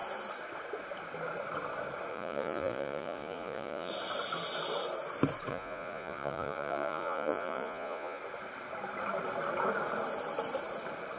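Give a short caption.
Scuba regulator breathing heard underwater.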